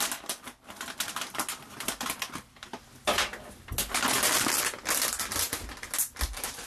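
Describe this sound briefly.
Kitchen knife cutting on a wooden chopping board.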